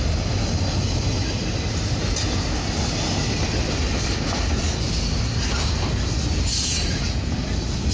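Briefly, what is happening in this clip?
Double-stack intermodal freight train's well cars rolling past close by.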